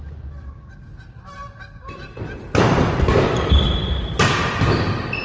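Badminton rally: from about two and a half seconds in, a series of sharp racket strikes on the shuttlecock, with high, held squeaks of court shoes on the hall floor.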